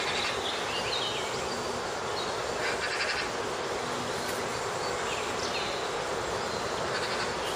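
Small songbirds calling over a steady background hiss: a few short, high chirps and one brief, rapid trill about three seconds in, the loudest call.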